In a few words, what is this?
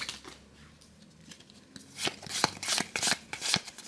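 foil wrapper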